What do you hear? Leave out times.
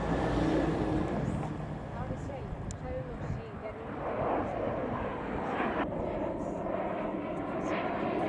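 Jet fighter's turbojet engine running loud during a display flypast, with a swishing sound that sweeps up and down in pitch as the aircraft passes and turns overhead.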